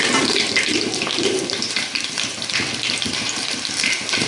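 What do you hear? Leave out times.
Rohu fish pieces sizzling and crackling in hot oil in a metal kadhai, fried on both sides. A metal spatula clicks and scrapes against the pan as the pieces are turned and lifted out.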